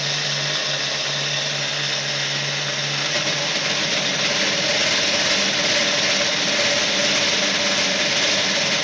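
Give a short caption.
Chinese 7x12 mini-lathe running at about 600 rpm, its brushed motor and gears giving a steady whine and hum, while a hand-fed high-speed-steel tool turns down an acetal (Delrin) workpiece.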